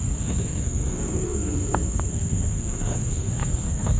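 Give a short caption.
Steady high-pitched insect chorus, one unbroken buzzing tone, with a few faint crackles of dry leaf litter now and then.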